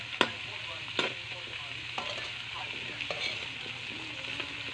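Cubed squash and green beans stir-frying in hot oil in a metal wok: a steady sizzle, with a metal spatula scraping and clinking against the pan a few times, about once a second.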